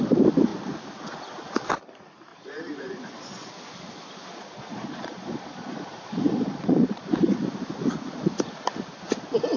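Gusty wind buffeting the microphone, with a loud sharp crack about two seconds in. Near the end, two more sharp cracks, the last of them a cricket bat striking the ball.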